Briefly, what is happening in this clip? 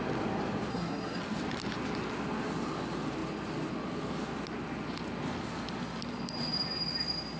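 Train running noise heard from inside a passenger coach.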